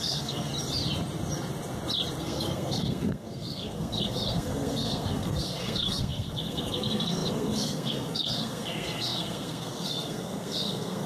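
Birds chirping in short repeated calls over a steady low rumble, with one brief knock about three seconds in.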